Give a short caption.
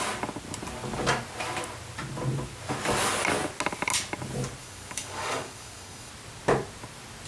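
Metal putty knife scraping in short strokes across wet acrylic gesso on foam board, working it into a textured finish, with a few sharp clicks and taps of the blade.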